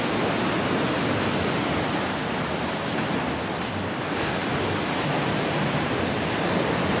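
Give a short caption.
Rough sea: waves breaking and churning into white foam, a steady rush of surf.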